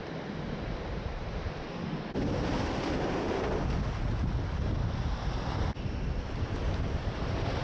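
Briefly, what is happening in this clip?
Surf breaking and washing over a rocky shore, with wind buffeting the microphone.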